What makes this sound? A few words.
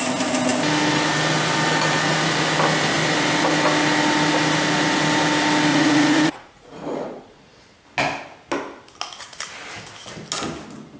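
bandsaw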